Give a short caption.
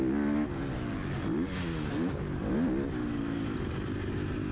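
A KTM motocross bike's engine revving hard while riding, its pitch climbing through each gear and falling back at shifts and off-throttle.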